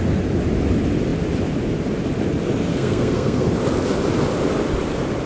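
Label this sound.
ocean waves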